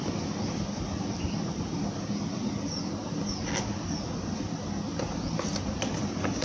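A cardboard model box being handled: a few faint clicks and scrapes, the sharpest about three and a half seconds in and a cluster near the end, over a steady low room hum.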